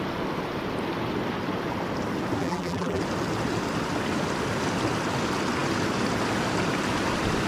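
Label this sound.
rapids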